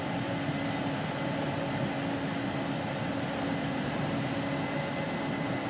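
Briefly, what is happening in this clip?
Case IH Axial-Flow combines harvesting corn: a steady drone of engine and threshing machinery with a thin, high whine held over it throughout.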